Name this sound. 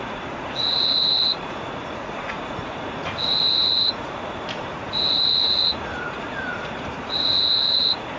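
cricket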